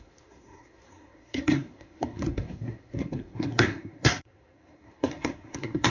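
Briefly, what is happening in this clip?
Clear plastic storage box and lid being handled.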